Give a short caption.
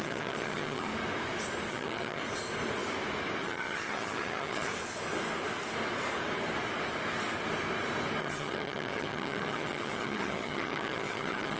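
Long freight train rolling past: the steady noise of steel wheels on the rails, with a high squeal running through it and now and then a sharp click.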